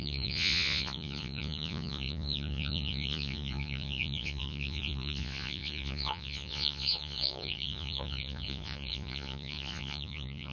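A cage full of young chicks peeping continuously, a dense chorus of rapid, high-pitched peeps, with a short rushing noise about half a second in.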